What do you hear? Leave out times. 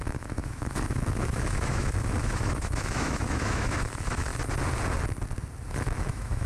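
Cessna 152 cabin noise: the engine and airflow make a loud, steady rush, broken by constant crackling and buffeting on the microphone.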